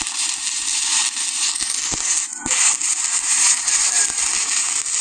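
Shielded metal arc (stick) welding with an E7018 electrode: the arc burns with a steady crackling hiss and scattered sharp pops, held at a short arc length during a vertical-up weld, and dips briefly about halfway through.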